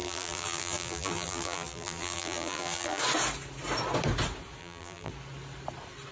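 Irregular rustling and light clattering of kitchen utensils being handled by the pot, loudest about three seconds in and quieter after five, over a low steady hum.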